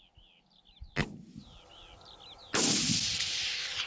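A hunting rifle fired from shooting sticks: a short, sharp crack about a second in, then a loud shot near three seconds whose report rolls away for about a second.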